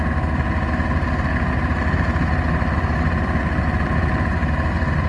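Terex TC85 compact excavator's diesel engine idling steadily.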